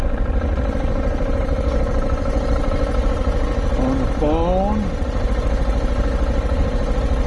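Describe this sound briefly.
Motorcycle engine idling steadily, heard from the rider's helmet camera.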